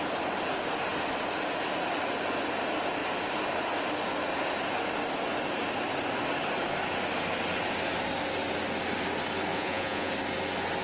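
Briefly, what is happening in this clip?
Diesel engine and hydraulics of a SUNTON SE200 amphibious pontoon-track excavator running steadily as the machine swings and works its boom.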